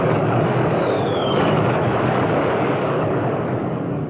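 Dense rumbling blasts of an air raid, with short falling whistles, a little over a second in. Near the end the din drops away to the steady drone of an aircraft engine.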